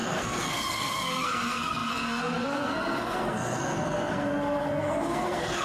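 Nissan 200SX drift car's engine revving up and down in a drift, its pitch rising and falling, with tyres skidding and squealing on the arena floor.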